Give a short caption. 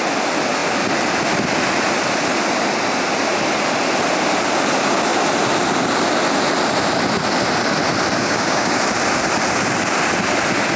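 Ocean surf breaking and washing up the beach, a steady rush that swells and eases.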